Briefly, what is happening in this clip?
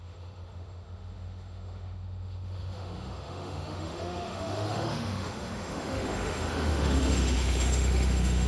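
1997 Mitsubishi Minicab kei truck's 660 cc three-cylinder engine running.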